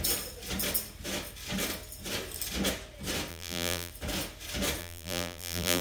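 Mini trampoline being bounced on: a steady rhythm of creaks and soft thumps, about two to three bounces a second.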